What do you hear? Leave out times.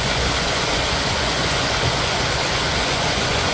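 Small waterfall on a stream, water pouring and splashing in a steady, unbroken rush.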